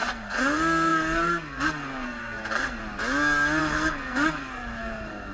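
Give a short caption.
Sport quad engine revving in repeated throttle bursts.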